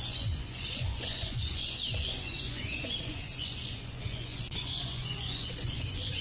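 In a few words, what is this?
bird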